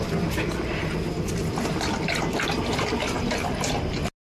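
German Shepherd dog lapping water from a steel bowl: faint, irregular wet laps and splashes. The sound cuts out abruptly near the end.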